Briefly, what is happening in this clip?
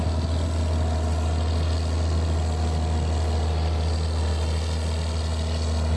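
Case IH combine's diesel engine running steadily as the machine drives past, a deep, even engine note with no change in pace.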